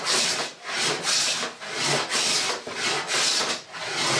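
Wooden hand plane pushed along a board, shaving wood in about six quick, rhythmic strokes, each a short rasping hiss.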